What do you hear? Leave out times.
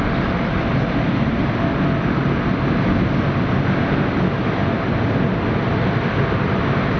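Lockheed C-130H Hercules turboprops running on the ground, their propellers turning. A steady low drone with a steady whine over it.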